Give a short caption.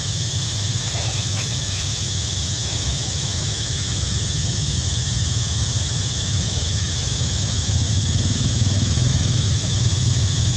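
Steady insect chorus outdoors: a constant high buzzing drone that doesn't change, over a low steady rumble.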